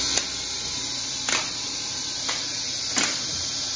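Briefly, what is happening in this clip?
Elevator relay controller in a machine room.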